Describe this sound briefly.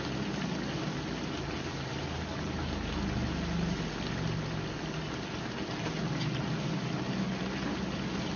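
Pork intestine adobo simmering in a wok on a gas stove: a steady bubbling, sizzling hiss of the boiling sauce.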